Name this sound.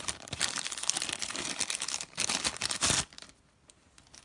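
plastic bag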